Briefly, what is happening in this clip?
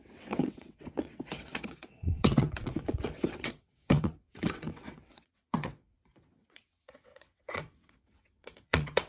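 Hands handling a cordless drill driver and its detachable chuck heads: knocks, clicks and rustling as the tool is pulled from a fabric tool bag and the heads are pushed into a plastic chuck holder.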